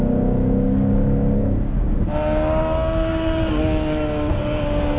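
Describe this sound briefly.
A vehicle engine running hard at speed, its pitch climbing, dropping and climbing again several times as it accelerates, changes gear and eases off, over a steady rush of wind.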